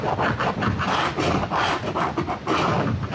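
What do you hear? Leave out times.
Pen scratching on paper in a series of short strokes as a curved line is drawn along a plastic French curve ruler.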